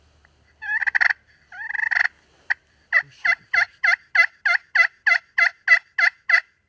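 Turkey yelping, loud and close: two raspy bursts, then a run of about a dozen evenly spaced yelps, about three a second, that stops about two-thirds of the way through.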